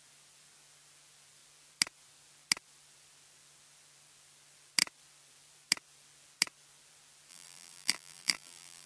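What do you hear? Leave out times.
Computer mouse clicking: about thirteen single sharp clicks at irregular intervals, a few in quick pairs, over a faint steady hum and hiss.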